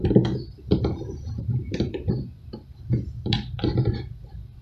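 Irregular metallic clicks and ticks of an electric drill's chuck being turned and tightened by hand around a hole saw arbor.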